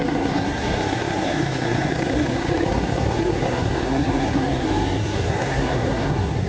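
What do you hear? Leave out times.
1985 Honda ATC250SX three-wheeler's single-cylinder engine running under way, its pitch rising and falling again and again as the rider speeds up and eases off.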